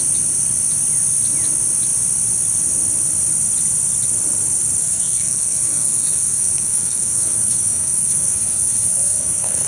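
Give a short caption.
Steady high-pitched insect chorus.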